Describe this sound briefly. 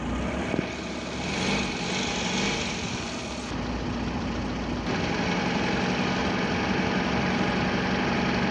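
Toyota 5K four-cylinder petrol engine idling steadily with its ignition timing freshly set at the distributor, which the mechanic calls good timing.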